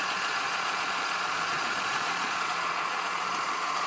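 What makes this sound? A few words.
tractor engine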